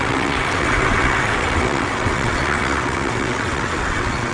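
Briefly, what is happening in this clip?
A steady low outdoor rumble.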